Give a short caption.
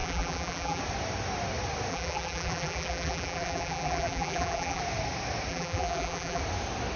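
Floodwater rushing along a street as a steady, loud rush.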